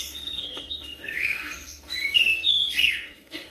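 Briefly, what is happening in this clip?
Oriental magpie-robin (kacer) singing a fast, varied run of whistles, chirps and pitch glides.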